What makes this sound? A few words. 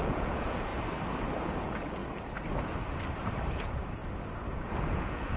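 surf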